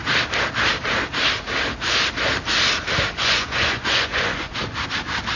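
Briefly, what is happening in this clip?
Bamboo cleaning pad rubbed back and forth over a leather sofa cushion wet with foaming leather cleaner, in quick, even strokes that lift the surface dirt.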